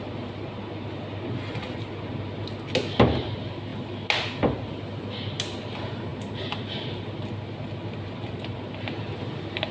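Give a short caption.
Plastic cling film being pulled from its roll and pressed over a bowl.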